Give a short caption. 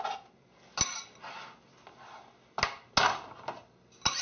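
Peeled garlic cloves being smashed under the flat of a kitchen knife on a cutting board: a series of sharp, irregularly spaced knocks as the hand strikes the blade, with short scraping sounds between them as the crushed garlic is moved about.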